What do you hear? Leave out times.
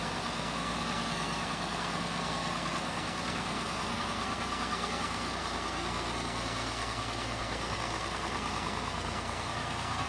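Farmall 1206's six-cylinder diesel engine idling steadily.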